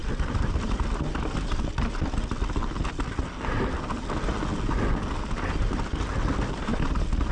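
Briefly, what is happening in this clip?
Mountain bike rolling fast down rocky singletrack: the tyres crunch over dirt and stones and the bike rattles, with steady wind rumble on the microphone.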